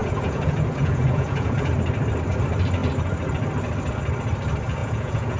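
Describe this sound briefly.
Volzhanin-5270 city bus heard from inside the passenger cabin.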